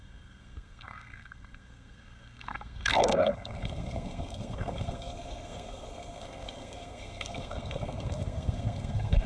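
Water lapping against the camera at the surface, then a loud splash as it plunges under about two and a half seconds in. After that comes muffled underwater sound: gurgling water with a faint steady hum and low rumble.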